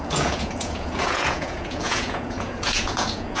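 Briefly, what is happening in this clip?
Irregular scuffs and crunches from someone moving about on a debris-strewn concrete floor, about seven short noises.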